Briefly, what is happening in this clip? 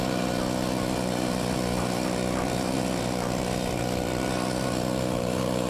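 Pneumatic rust-chipping gun on a ship's steel deck running flat out in a loud, steady buzz.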